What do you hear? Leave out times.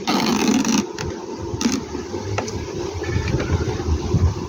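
Bee smoker puffing into a nucleus hive and its cloth cover being pulled back.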